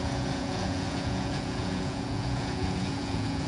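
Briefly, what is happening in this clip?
John Deere 9600 combine harvesting corn: its diesel engine and threshing machinery running steadily at working speed, getting a little louder as it draws nearer.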